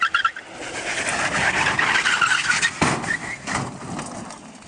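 Homemade gravity racing cart running fast down asphalt, its tyres squealing through the bend. There is a sharp knock about three seconds in, and the sound fades away toward the end.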